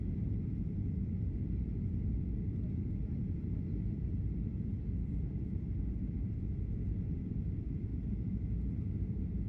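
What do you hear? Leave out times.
Steady cabin roar of a Boeing 737-800 on approach, heard from a window seat: the CFM56 engines and airflow making an even low rumble, with a faint steady high tone above it.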